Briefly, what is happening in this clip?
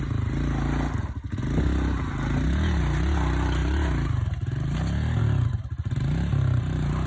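Honda CRF125 dirt bike's single-cylinder four-stroke engine revving up and down under load as the bike is worked up a rocky slope, the throttle rolled off briefly several times.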